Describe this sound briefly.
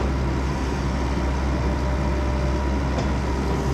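Takeuchi TL12 compact track loader's diesel engine running steadily.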